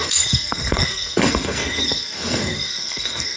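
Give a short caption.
A steady, high-pitched chorus of night insects, crickets or similar, throughout, with scattered sharp knocks and thuds of footsteps and handling on debris-strewn floors.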